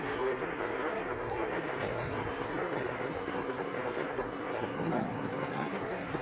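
Airbus A380's Rolls-Royce Trent 900 jet engines: a loud, steady rush of engine noise as the airliner rolls out on the runway just after touchdown.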